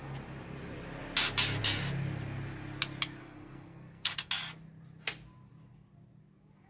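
A cluster of sharp clinks and knocks about one and a half seconds in, followed by a few single clicks, over a steady low hum.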